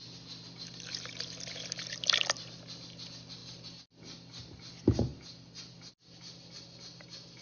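Water poured into a glass blender jar over tomatoes and tomato paste, a splashing trickle lasting about a second and a half. A few seconds later comes a single short thump as the blender's plastic lid is put on.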